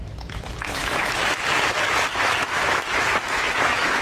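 Audience applauding, the clapping breaking out about a second in and going on steadily.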